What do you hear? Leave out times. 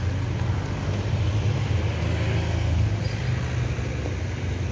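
A motor vehicle engine running steadily close by: a continuous low rumble.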